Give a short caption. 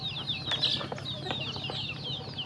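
A flock of chickens clucking and calling while feeding, with a steady stream of short high calls throughout.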